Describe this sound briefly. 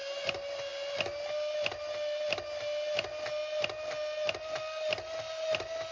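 Small electric motor and gear mechanism of a Minions coin-eating piggy bank running nonstop on a bench power supply, its whine rising slowly in pitch as the voltage is turned up well past its rating. Over the whine the mechanism clicks in a rapid, regular beat.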